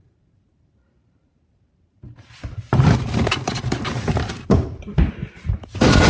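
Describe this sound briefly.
Handling of kitchen appliance doors and drawers: scraping, clatter and knocks.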